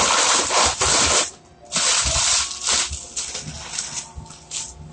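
Plastic snack wrappers crinkling and rustling as packs are handled and sorted, in bursts with a brief pause about two seconds in.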